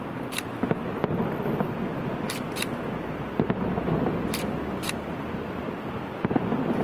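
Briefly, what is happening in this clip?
Steady distant city traffic rumble with faint, irregular pops from far-off fireworks, plus a handful of sharp clicks scattered through it.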